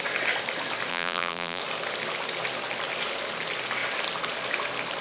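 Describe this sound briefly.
A thick chicken, turnip and spinach curry simmering and sizzling in its pot with its liquid nearly cooked off, a steady bubbling hiss.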